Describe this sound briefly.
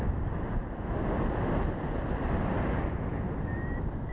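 Airflow rushing over the microphone in paraglider flight, a loud steady rumble. A paragliding variometer gives a single short beep.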